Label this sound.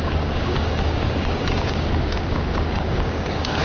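fishing rod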